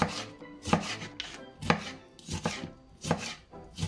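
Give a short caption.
Kitchen knife dicing a cucumber on a wooden cutting board.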